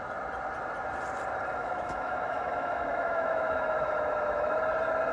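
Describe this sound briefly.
RC 6x6 scale crawler truck driving toward the microphone over a muddy trail.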